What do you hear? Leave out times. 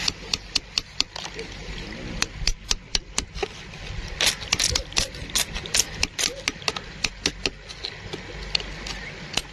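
A digging tool tapping and scraping at a stone and the gravel around it.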